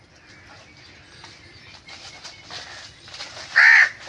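A bird calling: a few faint short calls in the second half, then one loud short call just before the end.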